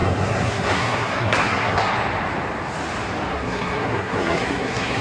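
Ice hockey play in an indoor rink: skates on the ice and sharp clacks of sticks and puck, two of them standing out about a second and a half and two seconds in, over steady echoing arena noise.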